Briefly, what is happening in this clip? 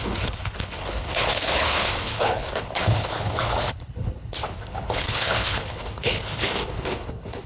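Crinkling and rustling of packaging as a new handbag is unpacked by hand, in irregular bursts with a few short pauses.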